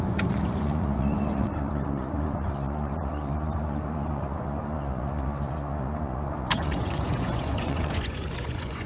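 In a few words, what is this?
creek water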